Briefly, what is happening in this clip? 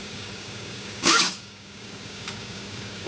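Steady mechanical hum of workshop machinery, with scattered light clicks and clinks of hand tools on a car's front wheel hub assembly.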